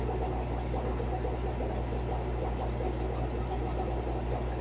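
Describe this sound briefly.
Water pouring and trickling steadily over a low, constant hum.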